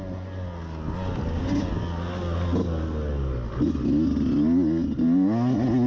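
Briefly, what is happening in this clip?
Dirt bike engine revving hard under load on a steep climb, its pitch rising and falling again and again as the throttle opens and shuts, with a few short lulls. The engine is worn and due for a new top end.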